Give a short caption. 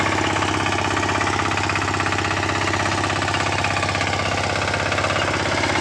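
Walk-behind rotary power tiller's engine running steadily under load as its tines churn the soil, with an even, unbroken drone.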